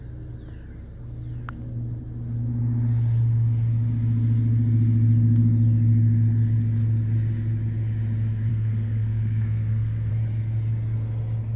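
Steady low drone of a car's engine and road noise heard from inside the cabin while driving, growing louder about two and a half seconds in as the car picks up speed, then holding even.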